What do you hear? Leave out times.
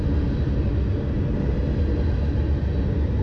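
Freight train of loaded flatcars passing quickly, steel wheels on rail giving a loud, steady rumble.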